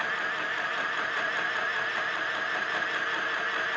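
Mini electric sewing machine running at steady speed, stitching through cloth: a continuous motor whine that wavers slightly in pitch, with a fast even pulsing from the needle strokes.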